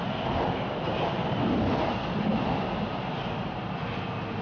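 Siemens Inspiro metro train running between stations, heard from inside the car as a steady rumble of wheels on rail. It swells briefly a little before two seconds in, with a single louder knock about halfway through.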